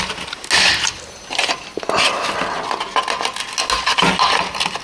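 Pliers working on a calculator circuit board, cutting and prying off chips: a run of small metallic clicks, snips and scraping, the sharpest snap a little under a second in.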